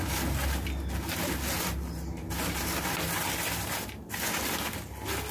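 Hands working crushed-stone orchid substrate into a clay pot around the roots: faint, irregular gritty rustling and small scrapes of stone.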